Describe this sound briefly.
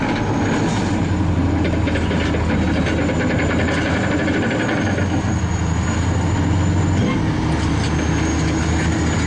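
Caterpillar D10T bulldozer and a motor scraper, both diesel engines working under heavy load as the dozer push-loads the scraper.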